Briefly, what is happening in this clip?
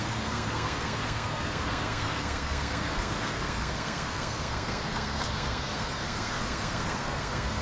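Steady rushing noise of nearby falling water, with no change in level.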